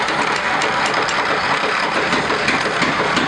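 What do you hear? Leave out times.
Drill press running, its bit boring through the wooden handle scale on a meat cleaver's tang: a steady whirring noise with many quick, irregular clicks.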